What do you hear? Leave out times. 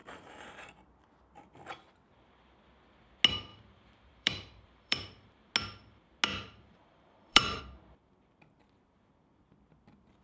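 Small hammer tapping a center punch on a cold steel bar clamped in a vise, marking points along a scribed line.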